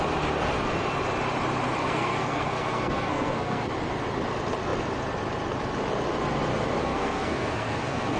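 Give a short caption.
Motor scooter riding along a street: a steady low engine drone under road noise, with wind rushing over the microphone and a few short knocks along the way.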